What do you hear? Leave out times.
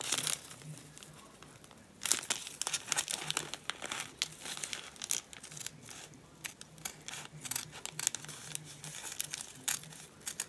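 Small spring-loaded snips cutting fabric backed with Bondaweb paper: quick runs of crisp snips mixed with crinkling of the paper backing.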